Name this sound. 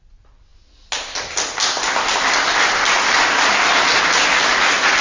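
audience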